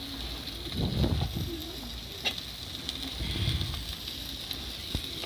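Sliced onions, green chillies and garlic sizzling steadily in hot oil in a metal kadai, with a few light scrapes and taps from a slotted metal spatula.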